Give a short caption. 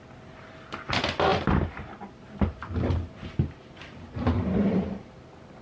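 Hollow plastic knocks and clatters from a Kärcher WD3 wet-and-dry vacuum being taken apart by hand: the motor head with its cartridge filter is set down and the yellow plastic tank moved about.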